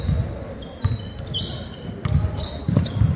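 A basketball bouncing on a gym floor in irregular dribbles, mixed with short, high sneaker squeaks.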